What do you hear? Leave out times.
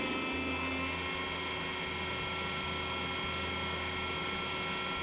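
Electric food processor motor running at a steady high whine while it purées a green sauce.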